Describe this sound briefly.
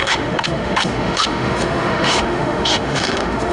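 White plastic spoon scraping and clicking against a plastic takeout container: a run of short scrapes.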